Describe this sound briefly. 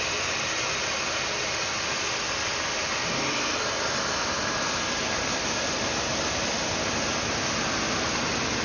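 Steam venting from a steam-heated block-moulding machine as the block is steamed in its mould: a loud, steady hiss that does not let up.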